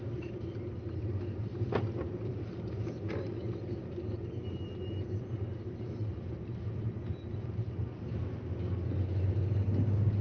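Steady engine and road rumble heard from inside a moving car, growing somewhat louder near the end, with a couple of faint clicks early in the drive.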